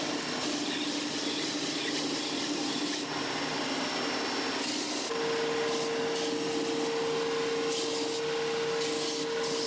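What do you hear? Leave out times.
Delta belt-and-disc sander running steadily together with the shop vac hooked to it for dust collection, while thin wooden whirligig blades are pressed against the belt to sand them to an even thickness.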